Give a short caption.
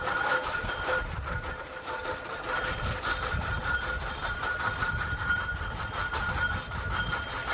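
Fowell steam traction engine working along a road, its exhaust beating and its machinery clanking in an uneven low pulse. It grows a little louder as the engine draws near.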